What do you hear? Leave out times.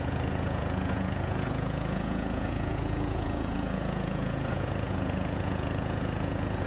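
PowerSmart 209cc gas walk-behind mower engine running steadily while being pushed across the lawn.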